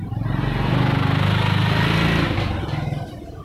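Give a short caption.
A motorcycle passing by.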